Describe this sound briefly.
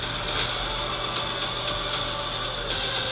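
Low, steady hiss with a faint electrical hum: room tone from the microphone, with no distinct sound event.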